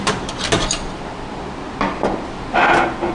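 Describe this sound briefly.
Light metallic clicks and clinks from handling a Hans portable butane stove's stainless-steel body and its small brass LPG adapter.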